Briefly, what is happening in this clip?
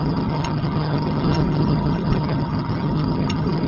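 Wind buffeting the microphone of a handlebar-mounted GoPro Hero 2 on a moving bicycle, over the rumble of the tyres on the road.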